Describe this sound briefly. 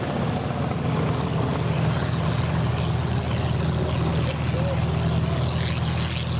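Gloster Gladiator biplane's Bristol Mercury nine-cylinder radial engine and propeller flying overhead during aerobatics, a deep pulsing drone that shifts in pitch and strength as the aircraft manoeuvres.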